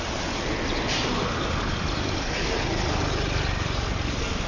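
Wind buffeting an action camera's microphone on a moving road bike, heard as a steady low rumble with road noise mixed in.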